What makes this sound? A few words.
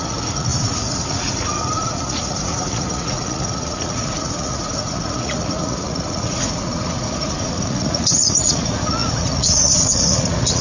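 monkey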